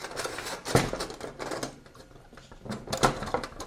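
Light metal clicks and scrapes from a gas burner and its hose being fitted into a folding metal hobo stove, with a sharp click about a second in and a few more near the end.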